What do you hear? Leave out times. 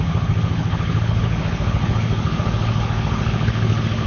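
An engine running steadily at a sawmill.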